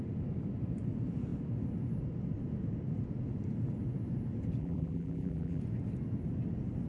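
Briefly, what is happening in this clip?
Steady low rumble of airliner cabin noise from a window seat: engine and airflow noise as the plane descends on approach.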